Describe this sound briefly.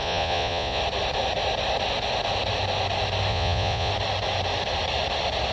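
Steady static hiss, like a radio tuned between stations.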